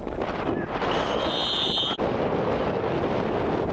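Wind buffeting the camcorder microphone in a loud, continuous rumble. About a second in, a referee's whistle blows a steady high tone for about a second, ending the play, and cuts off suddenly.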